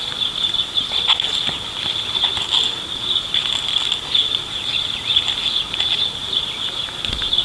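Insects keeping up a steady, high-pitched outdoor chorus, with a few faint clicks and rustles from items being handled in the hands.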